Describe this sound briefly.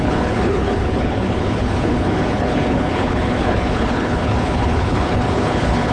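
Freight train wagons rolling past continuously, with steady high-pitched wheel squeal over the rumble of the wheels on the track.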